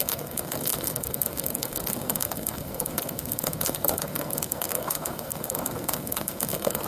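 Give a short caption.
Small twig fire crackling, with frequent sharp, irregular snaps.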